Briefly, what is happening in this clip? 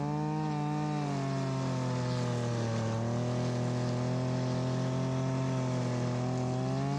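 String trimmer (weed eater) running hard while cutting grass along a concrete driveway edge.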